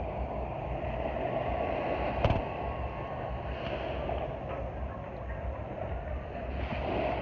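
Steady rumbling noise, with a single sharp click about two and a half seconds in.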